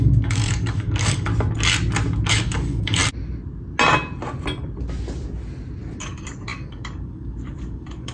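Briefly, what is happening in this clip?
Scattered metal clicks, clinks and short rattles of bicycle parts and hand tools as a square-taper crankset with its chainring is fitted to the bottom bracket and the crank bolt is turned with a hex key.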